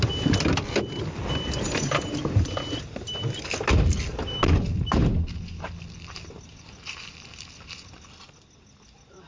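A car's door-open warning chime beeps about twice a second while people climb out of the car, with rustling clothing and clicks and clunks of doors and handles. Two car doors slam about three and a half and five seconds in, and the chime stops around then. A faint steady hum is left inside the empty car.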